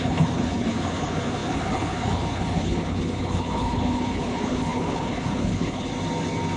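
Cat hydraulic excavator's diesel engine running steadily with a hydraulic whine as the boom and arm move, and a sharp knock near the end.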